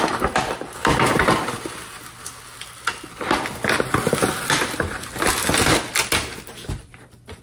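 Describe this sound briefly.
Stiffened cheesecloth crackling and crinkling as hands work a deflated rubber balloon out from inside the hardened fabric.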